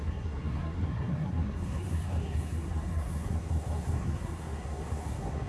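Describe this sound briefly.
Running noise heard inside a moving MTR C-Train carriage: a steady low rumble of wheels on rail, with the traction motors' hum rising and fading in several stretches.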